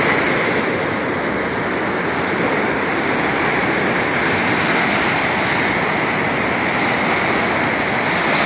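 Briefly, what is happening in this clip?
Small lake waves breaking and washing up a sandy shore.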